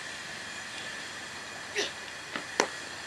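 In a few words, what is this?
shouting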